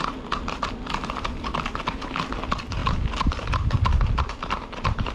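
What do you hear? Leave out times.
Horses' hooves clip-clopping steadily on a paved lane, several horses walking and trotting together.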